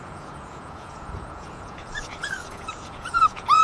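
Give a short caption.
Six-week-old Alaskan Malamute puppies whining and yipping in short, high-pitched calls.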